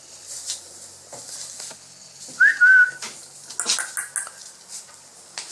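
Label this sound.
puppy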